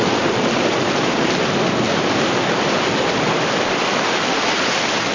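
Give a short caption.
Water rushing and churning along a moving boat's hull, with steady wind noise on the microphone.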